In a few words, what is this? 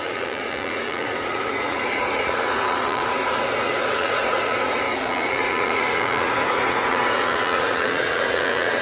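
hair dryer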